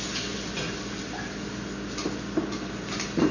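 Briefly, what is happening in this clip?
Kitchen work sounds: a utensil stirring and clinking in a bowl over a steady sizzle of food frying.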